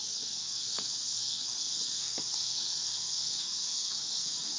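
Steady high-pitched drone of a summer insect chorus (crickets or cicadas), with a few faint taps.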